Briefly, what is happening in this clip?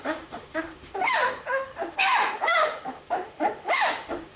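Two-week-old puppies squealing and whining.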